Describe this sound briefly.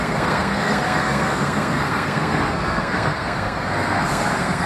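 Steady city street traffic noise, an even rumble and hiss of passing road vehicles.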